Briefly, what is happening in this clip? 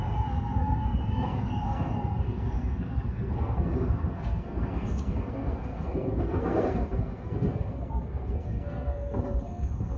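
Electric commuter train running along the rails, heard from the driver's cab, with a steady low rumble.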